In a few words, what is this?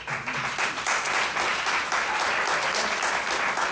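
applause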